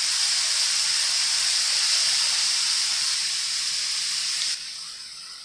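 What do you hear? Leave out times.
Diced apples sizzling in a nonstick frying pan.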